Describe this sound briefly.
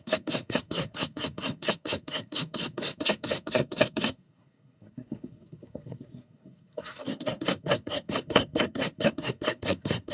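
Rapid, even back-and-forth hand strokes of a flat abrasive bar along the edge of a metal farm-tool blade clamped in a vise, in two long runs with a pause between.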